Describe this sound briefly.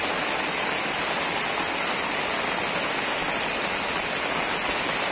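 Heavy rain pouring onto a flooded street: a steady, unbroken hiss of rain hitting standing water and pavement.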